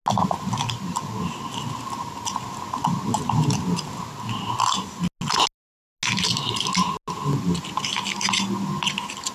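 Foil wrapper of a Kinder Surprise egg crinkling and crackling in irregular bursts as fingers peel it off the chocolate egg. The sound drops out completely twice, briefly.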